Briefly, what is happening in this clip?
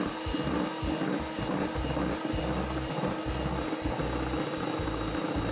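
Electric hand mixer running steadily with a constant whine, its beaters whisking oil into creamed eggs and sugar in a stainless steel bowl.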